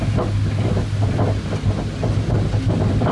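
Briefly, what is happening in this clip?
Log flume boat being carried up the ride's lift: a steady low hum of the lift drive with irregular clacking and knocking of the lift mechanism under the boat.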